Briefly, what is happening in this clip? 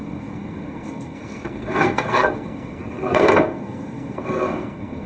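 Handling sounds of a slice of bread being laid into an open single-slice sandwich toaster pan.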